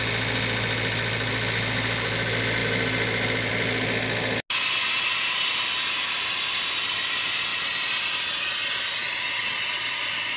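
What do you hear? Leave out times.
Doosan D24NAP four-cylinder diesel engine of a towable Doosan P185 air compressor running steadily at idle, a deep even drone.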